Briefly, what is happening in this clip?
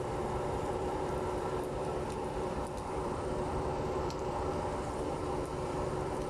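A coach bus's diesel engine idling steadily with an even hum.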